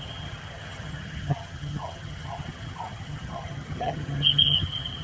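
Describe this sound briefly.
A bird calling.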